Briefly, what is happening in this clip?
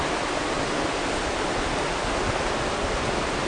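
Fast-flowing forest stream rushing steadily under a log crossing, a constant full hiss of white water, with a few faint brief high chirps.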